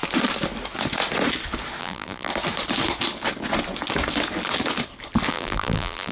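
A knife slitting the packing tape on a cardboard box, then the box flaps being pulled open and handled: a busy run of sharp crackles, tearing and scraping of tape and cardboard.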